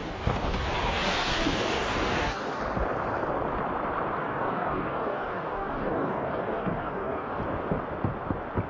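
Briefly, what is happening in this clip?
Rushing river whitewater with wind buffeting the microphone.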